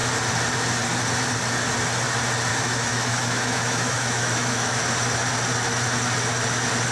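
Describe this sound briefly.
Bathroom exhaust fan running steadily, a constant airy whir with a low hum, drawing air through 3-inch foil dryer duct.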